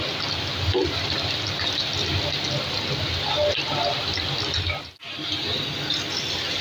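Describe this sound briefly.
Mezbani daal, a beef and lentil curry, bubbling at a simmer in the pot: irregular small pops and blips over a steady hiss.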